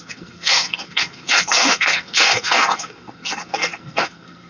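A foil-lined Upper Deck Tim Hortons Team Canada hockey card pack being torn open by hand, the wrapper crinkling in a run of short, irregular crackles.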